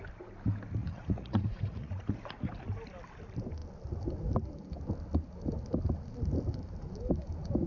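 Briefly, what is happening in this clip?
Raw underwater sound picked up by a snorkeller's camera: a steady low rumble of moving water with frequent short pops and clicks.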